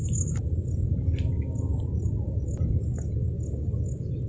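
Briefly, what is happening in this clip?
Insects trilling in a steady high-pitched chirr, over a low steady rumble, with a few faint clicks.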